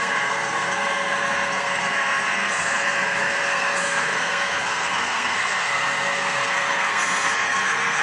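HO scale model freight train running along the track: a steady mechanical hum that holds even throughout.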